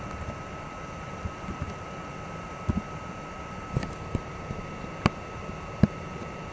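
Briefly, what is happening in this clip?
Computer keyboard typing.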